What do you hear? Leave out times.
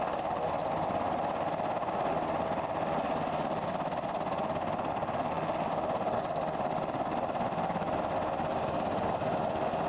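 U.S. Coast Guard Jayhawk helicopter running on the ground, its twin turbine engines and turning rotors making a loud, steady noise.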